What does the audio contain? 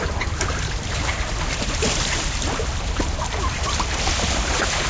Several types of ducks swimming in a lake at the park of Athalassa in Nicosia, Cyprus.
The recording took place on November of 2018.